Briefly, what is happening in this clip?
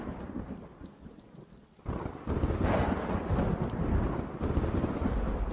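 Thunder rumbling over rain, in two long rolls.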